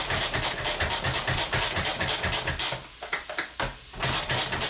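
Pull-cord manual food processor chopping onion: each quick pull of the cord spins its three blades through the onion in the bowl, giving a fast run of whirring strokes with two short breaks about three and four seconds in.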